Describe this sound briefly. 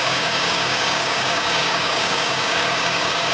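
Colchester metal lathe running steadily under power while a turning tool cuts a 65 mm steel bar: a constant machine hum and whine with several steady tones.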